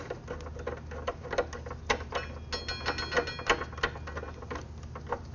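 Light, irregular metallic clicks, about two a second, from a hand tool turning a bolt on a motorcycle's Brembo front brake caliper.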